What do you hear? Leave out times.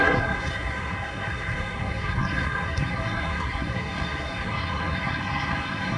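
Train horn sounding three blasts, a long one, a short one.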